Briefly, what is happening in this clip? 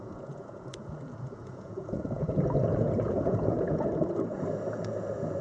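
Scuba diver breathing through a regulator underwater.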